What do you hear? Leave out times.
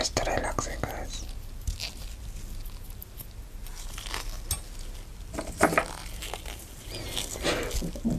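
Eggshell being chipped and picked away with a metal spatula: scattered small cracks and clicks.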